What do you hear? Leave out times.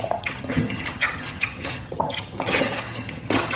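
A person eating noodles.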